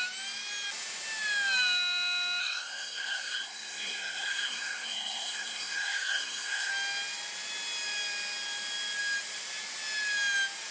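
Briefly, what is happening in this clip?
An electric power tool's motor whining steadily as it works wood.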